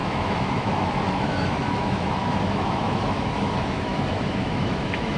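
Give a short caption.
Singapore MRT Circle Line train running through the tunnel and pulling into the station behind platform screen doors.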